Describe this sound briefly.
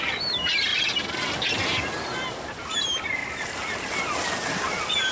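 Birds calling, many short, curling, overlapping calls, over a steady hiss like surf.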